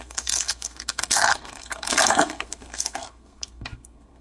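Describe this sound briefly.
Foil wrappers of 2017 Topps Gold Label baseball card packs being torn open and crinkled. The sound comes in a string of irregular crackly bursts, the packs being opened one after another.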